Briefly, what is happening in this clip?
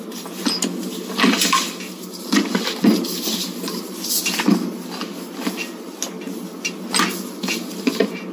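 Handling noises during a bed bath as the legs are washed: scattered light knocks, taps and rustles.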